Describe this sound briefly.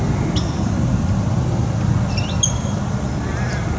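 Water rail chick peeping.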